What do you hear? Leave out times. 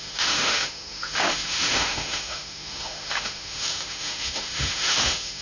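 Irregular rustling and scraping of something being handled.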